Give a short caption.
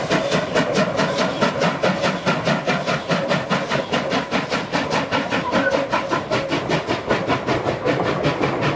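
4-8-2 steam locomotive hauling a passenger train past close by: a fast, even chuffing beat with the coaches' wheels running on the rails.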